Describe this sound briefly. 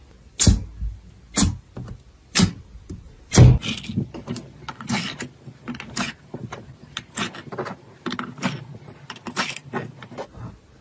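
Wet squelching and crackling as a hand squeezes clear, jelly-like blue slime in a metal bowl.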